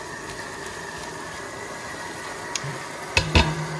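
Diced leek and onion sizzling gently in butter and oil in a cast-iron casserole, a steady soft frying hiss. About three seconds in there are a few sharp knocks.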